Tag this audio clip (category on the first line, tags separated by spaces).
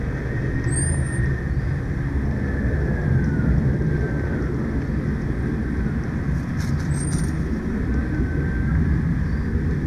Soundscapes > Nature
artistic-intervention alice-holt-forest Dendrophone field-recording sound-installation nature weather-data data-to-sound modified-soundscape phenological-recording raspberry-pi natural-soundscape soundscape